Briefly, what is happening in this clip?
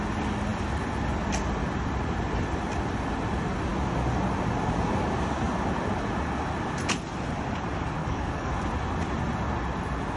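Heavy rotator wrecker's diesel engine running steadily while its winch lines lift an overturned, loaded concrete mixer upright.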